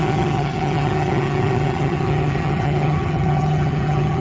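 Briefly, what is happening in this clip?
Self-propelled orchard air-blast mist sprayer running with its rear blower fan spraying: a steady engine-and-fan drone holding several fixed pitches.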